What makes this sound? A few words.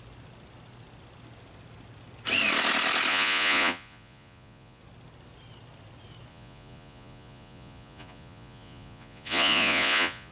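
power drill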